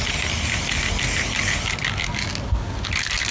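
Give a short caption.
Aerosol spray-paint can hissing in long passes.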